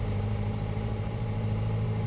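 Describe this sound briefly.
Piper PA-28's piston engine and propeller droning steadily, heard inside the cabin on the approach to land.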